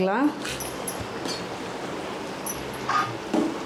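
A few trailing words of a woman's voice, then a faint steady hiss from a pot of okra tamarind gravy simmering in a steel pot. About three and a half seconds in comes a light click or two as a spoon goes in to stir it.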